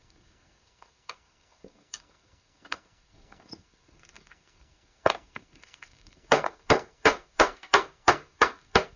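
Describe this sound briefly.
A mallet striking the top of a freshly clamped end-grain cutting board glue-up.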